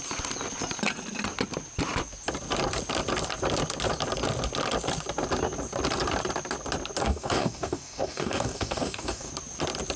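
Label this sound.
leaf litter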